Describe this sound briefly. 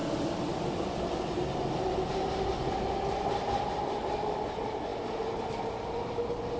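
Subway train pulling out of an underground station and accelerating. Its traction motors whine in rising pitch over the running rumble of wheels on rail.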